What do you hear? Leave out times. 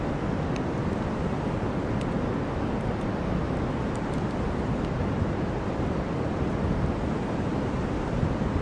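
Steady rushing noise of the River Po running high in flood, in the rain, with a few faint scattered ticks.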